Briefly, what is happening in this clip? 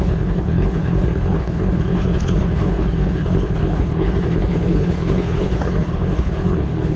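Motorcycle running on the move, a steady low rumble with no letup.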